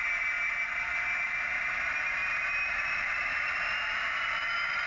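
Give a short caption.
OO gauge model diesel locomotive running with its coaches, giving a steady whir of motor and wheels on the rails.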